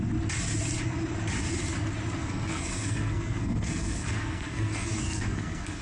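A two-side bottle labeling machine running, with a steady low hum from its conveyor and motors. A short hiss comes again about once a second.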